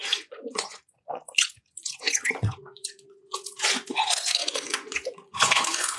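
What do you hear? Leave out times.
A person chewing and crunching food close to the microphone: many quick crunches and mouth clicks.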